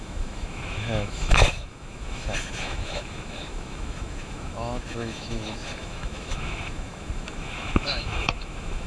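Sharp clicks and knocks from fishing gear being handled close to the microphone: a loud one about one and a half seconds in, then two more half a second apart near the end.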